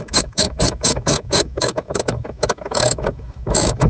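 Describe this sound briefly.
Scattered clicks, taps and rattles of hand tools and small wiring parts being handled.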